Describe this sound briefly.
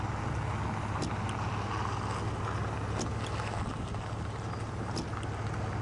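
Car on the move, a steady low road rumble.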